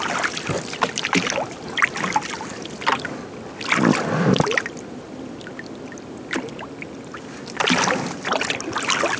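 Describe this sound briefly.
Oars splashing and dipping in the water as an inflatable rubber rowboat is rowed, in irregular strokes.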